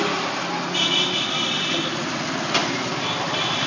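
Busy street ambience: steady road traffic noise with voices in the background.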